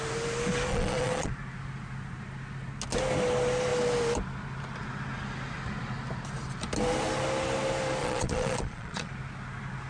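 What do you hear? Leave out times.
2014 BMW 435i's electric sunroof motor running as the glass panel moves.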